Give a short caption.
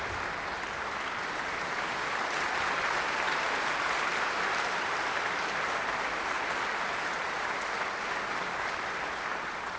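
Audience applauding the conductor before the symphony begins.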